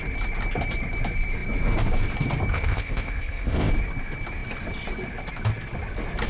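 High steady tone of an HF radio weather-fax transmission, heard faintly from earbuds plugged into a shortwave receiver as the fax is being received. Three short knocks come about two, four and five and a half seconds in.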